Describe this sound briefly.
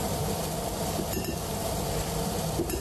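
Beef fillets sizzling in a frying pan on an induction hob: a steady hiss over a low hum.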